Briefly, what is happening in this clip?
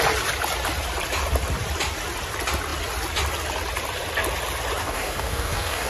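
Shallow river flowing over pebbles, a steady rush of water. A few brief sharp knocks cut through it.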